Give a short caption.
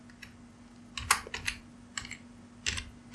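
Computer keyboard keystrokes, faint and irregularly spaced, as a short word is typed. There are about ten key presses, some in quick runs of two or three.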